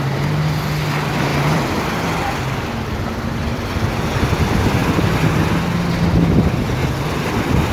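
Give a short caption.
Jet ski engines running close by.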